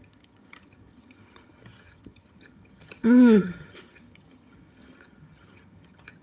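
A person biting into and chewing a McDonald's triple cheeseburger, with faint wet mouth clicks throughout and a soft low thump about two seconds in. About three and a half seconds in comes one loud, pleased "mmm" hum with the mouth full.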